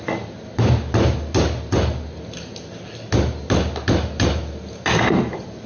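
Hand hammer striking a ballast coil part clamped in a steel bench vise, knocking it apart to free the copper winding. A light tap, then about a dozen sharp blows in three quick groups, each with a short metallic ring.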